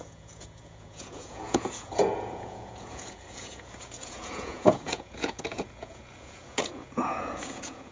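Modelling paint bottles and tools being handled and set down on a workbench: scattered clicks and knocks, paper towel rustling, and a short squeak about one and a half seconds in.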